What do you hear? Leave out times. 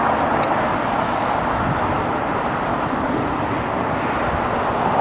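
Steady distant roar of airport engines and traffic.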